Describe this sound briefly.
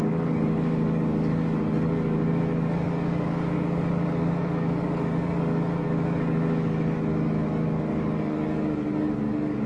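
Diesel engine of an International 9900ix truck heard from inside the cab while driving, a steady low drone that holds a nearly even pitch.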